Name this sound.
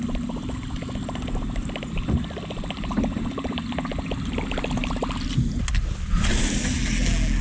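trolling motor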